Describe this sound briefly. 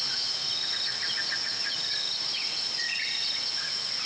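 Tropical rainforest ambience.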